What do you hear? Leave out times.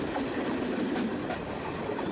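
Heritage diesel multiple unit running along the line, heard from a carriage window: a steady rumble of its wheels on the rails and its engine.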